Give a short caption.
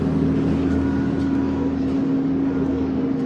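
New Flyer D40LF diesel city bus from inside near the front.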